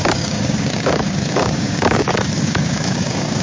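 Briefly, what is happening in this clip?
Small mini bike engine running steadily.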